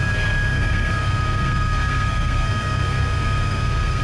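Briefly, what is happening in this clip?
Helicopter turbine engine and main rotor running on the ground, heard from inside the cabin.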